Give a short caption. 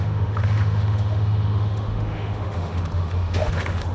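Water splashing and sloshing beside a kayak as a hooked carp thrashes at the surface while being brought to the net.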